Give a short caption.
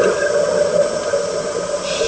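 Underwater sound of a diver's breathing.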